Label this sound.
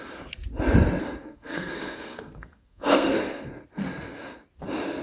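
breathing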